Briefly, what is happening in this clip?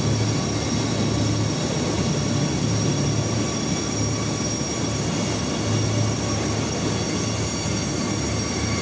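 Hot rolling mill running: a loud, steady industrial drone from the roll stands and their drives as red-hot steel bar passes through, with a low hum and a thin high whine.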